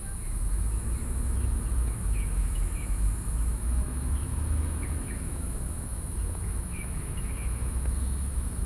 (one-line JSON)
{"title": "National Palace Museum, Taiwan - Plaza", "date": "2012-06-23 07:38:00", "description": "in the Plaza, Sony PCM D50 + Soundman OKM II", "latitude": "25.10", "longitude": "121.55", "altitude": "28", "timezone": "Asia/Taipei"}